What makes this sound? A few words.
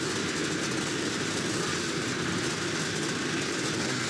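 motorcycle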